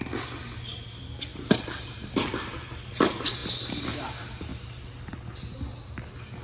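Tennis ball hit by racquets and bouncing on an indoor hard court during a serve and rally: a series of sharp pops, the loudest about one and a half seconds in, ringing in a large hall.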